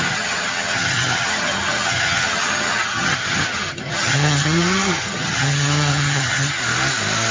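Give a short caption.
Two-stroke chainsaw cutting firewood logs, its engine pitch swinging up and down as the blade bites and frees.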